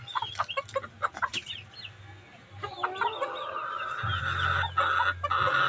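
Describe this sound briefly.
Young Duke Hulsey gamefowl roosters clucking.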